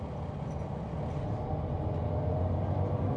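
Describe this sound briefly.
Caterpillar C9 ACERT diesel engine of a 2004 Neoplan AN459 articulated bus, heard from on board. It runs steadily.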